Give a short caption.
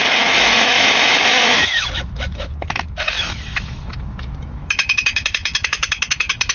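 Corded hammer drill boring return holes through insulation board and blockwork.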